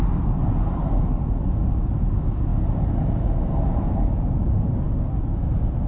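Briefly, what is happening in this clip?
Steady road and wind noise inside a car cabin at motorway speed, mostly a low tyre rumble, with a few brief swells.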